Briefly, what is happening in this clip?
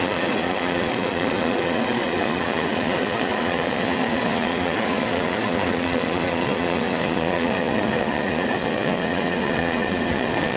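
A train passing close by.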